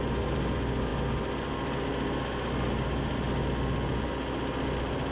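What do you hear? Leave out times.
Kubota M6060 tractor's four-cylinder diesel engine running steadily under way, heard close from the operator's seat.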